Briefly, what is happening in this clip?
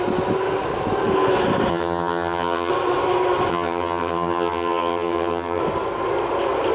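Forage harvester running while cutting corn for silage: a steady droning hum with a held whine. Wind rumbles on the microphone throughout.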